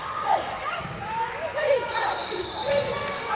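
Basketball game sounds in a gym: a ball being dribbled on the hardwood court, with voices echoing in the hall. A brief high-pitched tone comes in about two seconds in.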